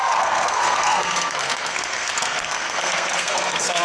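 A large audience applauding, with high-pitched cheering shrieks fading out in about the first second.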